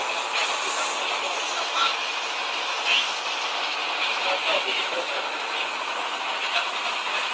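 Motorboat underway on open sea: a steady rushing noise of engine, wind and water, with faint voices in the background.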